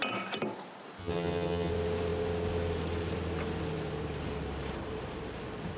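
Rain falling on a car's windscreen and roof with the engine running, heard from inside the cabin as a steady hiss over a low hum. It starts abruptly about a second in, after a few sharp knocks.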